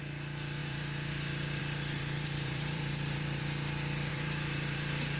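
A small engine running steadily: a constant even drone that holds one pitch throughout.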